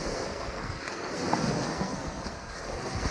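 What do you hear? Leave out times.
Gusty wind buffeting the microphone, with choppy lake water lapping at the shore.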